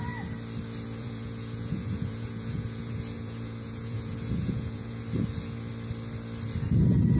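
Spray gun hissing as it sprays sanding sealer, over a steady motor hum. A louder low rumble comes near the end.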